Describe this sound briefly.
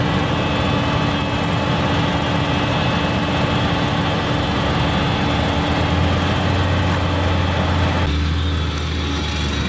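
Claas Jaguar forage harvester running under load.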